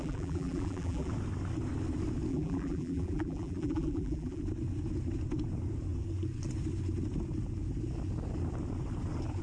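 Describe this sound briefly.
Steady low rumble of wind buffeting a GoPro action camera's microphone as a mountain bike rolls at speed, mixed with its tyres running over a leaf-covered dirt trail.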